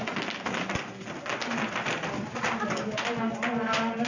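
Bubble wrap popping underfoot as children walk on it: an irregular run of sharp pops and crackles, with one louder pop about a second in.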